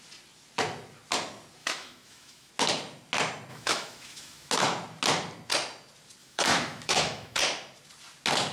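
A rhythmic series of sharp knocks or stamps in short groups of three or four, about two a second with brief pauses between groups, each ringing briefly in the hall.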